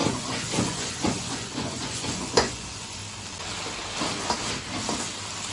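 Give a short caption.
A gas wok burner hisses steadily under a wok of chicken and chestnuts sizzling in freshly thickened sauce.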